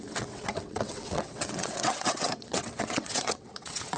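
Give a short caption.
Cardboard trading-card boxes and foil packs being handled on a tabletop: scraping, knocking and rustling packaging.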